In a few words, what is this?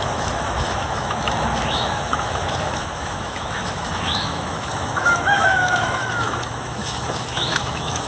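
rooster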